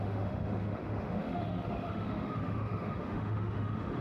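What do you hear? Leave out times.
Steady engine hum with road and wind noise from a vehicle driving through a concrete road tunnel.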